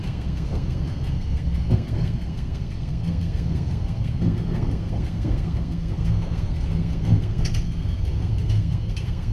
A ride in the driver's cabin of a Belgian AM62 electric railcar going from Mons to Nimy. Binaural recording with Zoom H2 and OKM earmics.
Mons, Belgium